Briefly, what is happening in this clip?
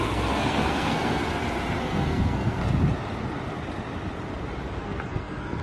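A small hatchback car moving slowly nearby, its engine and tyres heard with wind on the microphone.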